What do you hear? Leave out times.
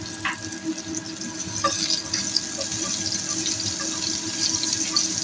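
Chopped scallions sizzling in hot oil in a nonstick frying pan: a steady crackling hiss with scattered pops, a few sharper taps of the spatula against the pan, and a steady low hum underneath.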